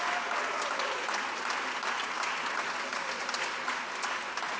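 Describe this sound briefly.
A congregation applauding: dense clapping that starts at once and slowly thins and fades, with a few voices among it.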